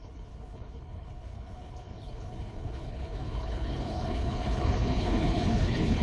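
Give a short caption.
WAP-7 electric-hauled passenger train with LHB coaches approaching and passing at speed.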